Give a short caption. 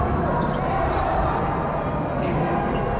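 Indoor volleyball rally: sneakers squeaking on the gym floor and the ball being struck, over the chatter of players and spectators in the echoing hall.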